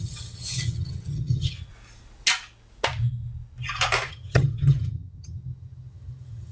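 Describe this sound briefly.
Empty steel PC tower case being handled on a table: a string of knocks, clunks and deep thuds as it is tipped and turned, with scraping and rustling in between.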